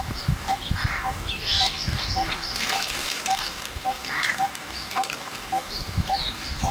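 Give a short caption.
Spiced curry liquid poured from a clay pot into an iron wok of fish frying in hot oil, trickling and splashing.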